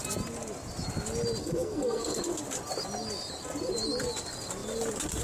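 Domestic pigeons cooing, several birds overlapping in repeated rising-and-falling calls. There are a few sharp clicks, the loudest about two seconds in and again near the end.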